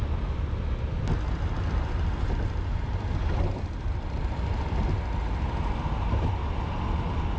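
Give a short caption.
Steady road noise inside a car driving at highway speed: a continuous low rumble of tyres and engine, with no distinct events.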